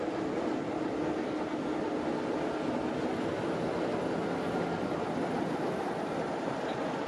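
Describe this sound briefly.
Diesel locomotive-hauled train running along the line: a steady rumble of wheels on track with the locomotive's engine hum underneath.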